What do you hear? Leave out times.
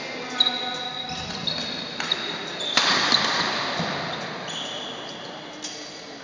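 Badminton rally on a wooden court: rackets striking the shuttlecock with sharp cracks.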